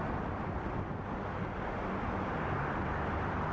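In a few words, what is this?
piling rig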